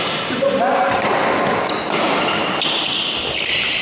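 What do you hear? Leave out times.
Badminton rally.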